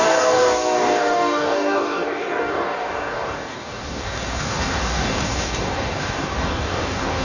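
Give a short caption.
Norfolk Southern freight locomotive's horn.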